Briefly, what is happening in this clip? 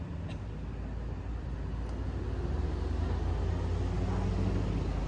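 Intercity coach's diesel engine running as the bus drives up and passes close by. Its low rumble grows steadily louder as it draws level.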